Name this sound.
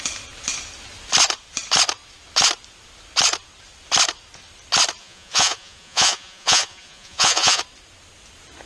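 airsoft gun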